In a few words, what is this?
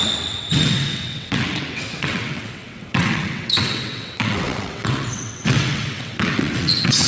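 basketball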